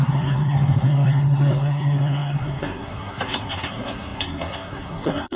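Porch ambience picked up by a Ring Video Doorbell Wired's microphone at night. A steady low hum runs until it stops about halfway through. Faint scattered ticks follow, with a single sharp click near the end.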